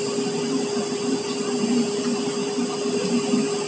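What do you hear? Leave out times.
TIG welding arc burning steadily, a continuous hiss with a steady hum underneath.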